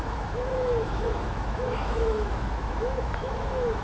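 A bird calling in the background: a run of low hooting notes, some drawn out and some short, over a low rumble.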